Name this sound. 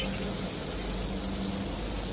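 grilling food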